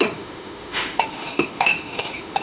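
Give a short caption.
Metal spoon clinking against a glass jar in irregular, scattered taps while stirring Epsom salt into hot water to dissolve it.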